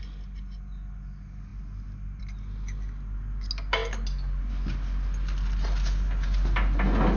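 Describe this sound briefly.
Steel gearbox parts of a walking tractor clinking and knocking as they are handled and taken apart.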